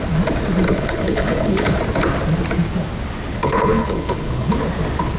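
A few faint, scattered metal clicks and taps as a driver backs the scope base screws out of a Savage rifle's receiver; the loudest click comes about three and a half seconds in.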